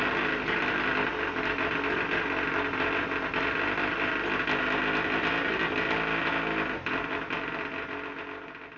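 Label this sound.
motorcycle engine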